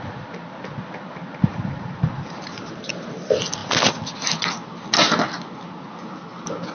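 Paper crinkling and rustling as a homemade paper blind bag and the crumpled tissue paper in it are handled. Mostly faint for the first few seconds, then a flurry of crinkles with two louder ones about four and five seconds in.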